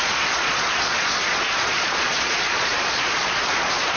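Audience applauding, a loud, steady clapping.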